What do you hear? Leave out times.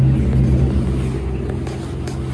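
A steady low mechanical rumble, like a motor running, with a few faint sharp clicks.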